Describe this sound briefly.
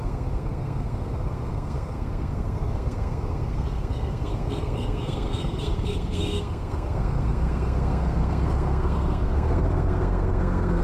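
Honda scooter ride through city traffic.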